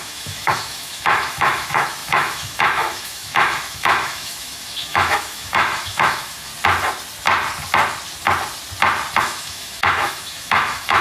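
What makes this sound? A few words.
knife chopping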